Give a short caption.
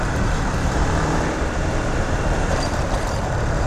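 A vehicle's engine running on the move, its pitch shifting up and down with the throttle, over a steady rush of wind and road noise.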